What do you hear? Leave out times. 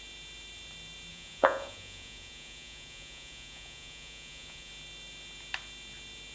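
Spark plug connectors being pulled off a BMW M42 engine's spark plugs.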